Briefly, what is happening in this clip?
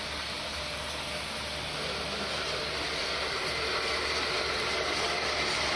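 Diesel engines of an asphalt paver and the tipper truck feeding it, running steadily at the paving site.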